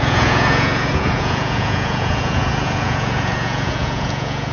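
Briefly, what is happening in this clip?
1969 Ford 140 garden tractor's engine running at a steady speed, used for mulching leaves.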